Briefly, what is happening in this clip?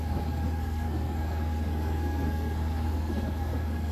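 An open tour boat's engine running steadily under way: a constant low drone with steady higher tones above it.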